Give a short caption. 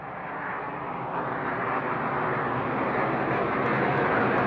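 Military fighter jet flying over.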